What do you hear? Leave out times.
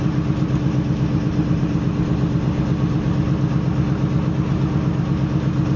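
Diesel locomotive engine running steadily at an unchanging speed.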